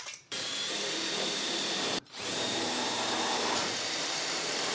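Cordless drill running at a steady speed in two long runs, with a brief stop just after two seconds in.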